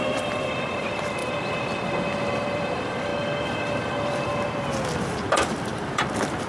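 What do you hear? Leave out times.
2017 Nissan Murano's power liftgate closing: three short warning beeps.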